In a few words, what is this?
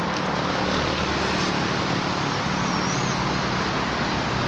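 vehicle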